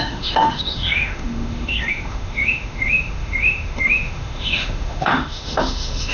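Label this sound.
camshaft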